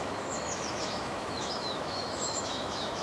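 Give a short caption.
Small songbirds singing, with short high chirps, trills and quick whistled glides repeated throughout, over a steady low rush of background noise.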